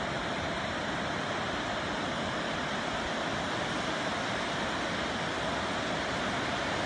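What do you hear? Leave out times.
Steady rush of a fast mountain river.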